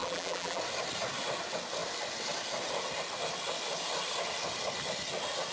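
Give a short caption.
GWR Hall class 4-6-0 steam locomotive No. 5972 Olton Hall under steam, running on the rails and moving away, with steam hissing.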